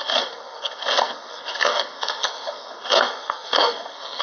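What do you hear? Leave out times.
Stubai bent gouge slicing short shavings out of a wooden spoon bowl, working down the grain: about a dozen crisp, scraping cuts at irregular intervals.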